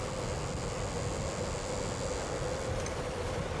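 Steady rush of wind over a clip-on mic and road-bike tyres on tarmac while descending at speed, with a thin high whine that stops about three seconds in.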